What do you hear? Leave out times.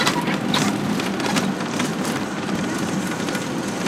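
Cabin noise inside a moving bus: a steady engine and road rumble with scattered rattles and knocks.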